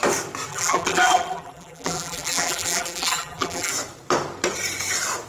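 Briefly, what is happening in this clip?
A spatula scraping and stirring a thick mix of ghee-roasted wheat flour and melting jaggery around an aluminium kadai, in irregular strokes with short pauses.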